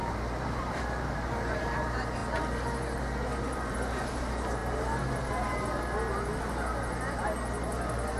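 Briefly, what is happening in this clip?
Busy city street: a steady low rumble of idling and passing car traffic, with indistinct voices of passers-by throughout.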